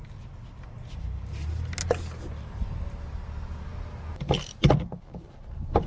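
Hand tools clicking and knocking as a ratchet with an extension and spark plug socket is handled and fitted down into a spark plug hole. There are several sharp clicks, the loudest about four and a half seconds in, and a low rumble before them.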